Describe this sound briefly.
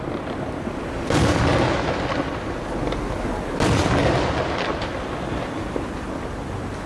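Aerial firework shells bursting.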